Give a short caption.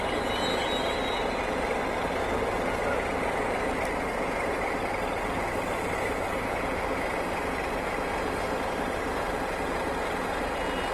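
Siemens Desiro diesel multiple unit approaching slowly, with a steady rumble of engine and wheels.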